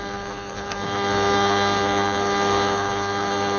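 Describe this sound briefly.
Steady electrical mains hum, a buzz with many evenly spaced overtones on the audio line, with a few faint clicks.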